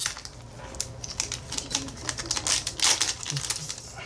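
Foil Pokémon booster pack wrapper crinkling and crackling as it is torn open by hand, a dense run of crisp, irregular crackles.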